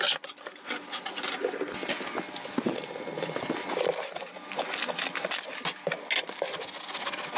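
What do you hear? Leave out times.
Kitchen clean-up noises: irregular clatters, knocks and scrapes of objects being moved and set down on a counter and stovetop while surfaces are wiped.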